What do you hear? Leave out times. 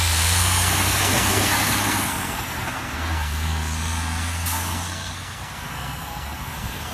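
Heavy diesel trucks driving past with their engines running low, including Kenworth T800s fitted with Grover 1609 air horns. Three short air horn toots sound.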